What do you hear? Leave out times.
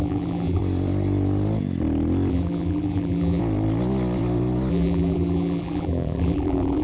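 RXF 150 pit bike's engine ridden hard, the revs rising and falling with throttle and gear changes.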